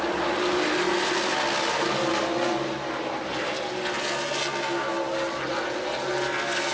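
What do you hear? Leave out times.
NASCAR Cup Series stock cars' V8 engines running at race speed, several engines at once in a loud, steady drone whose pitch shifts as the cars pass.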